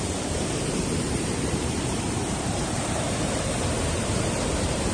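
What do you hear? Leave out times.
Gorge river rapids rushing over rocks.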